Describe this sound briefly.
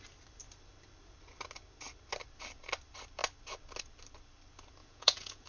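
Scissors cutting a clear plastic Sinclair ZX Spectrum keyboard membrane into pieces: quick runs of sharp snips in three bursts, with a low steady hum underneath.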